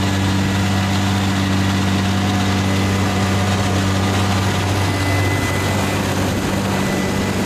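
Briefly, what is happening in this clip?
Large tractor's diesel engine running steadily under load while pulling a disc harrow through the soil.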